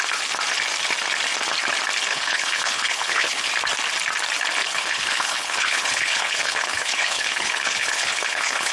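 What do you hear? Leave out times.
Food frying in hot oil in a wok, a dense crackling sizzle with many small pops.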